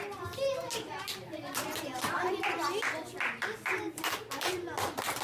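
Sharp hand claps, about twenty in an irregular run and some in quick pairs, over the overlapping chatter of children's voices in a classroom. The claps and chatter die away near the end.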